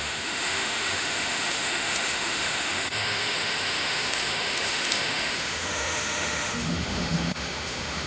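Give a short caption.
A banana-leaf-wrapped block deep-frying in a wok of hot oil, sizzling with dense crackling pops.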